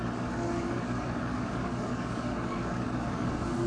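A train running along, a steady low rumble with a faint hum.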